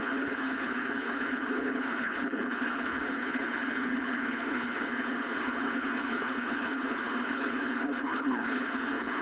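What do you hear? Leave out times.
Ranger RCI-2985DX ten-meter radio's speaker playing a steady hiss of band noise, with garbled, mistuned voices coming through in stretches and warbling up and down in pitch as the frequency and clarifier knobs are turned.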